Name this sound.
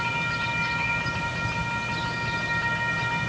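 train whistle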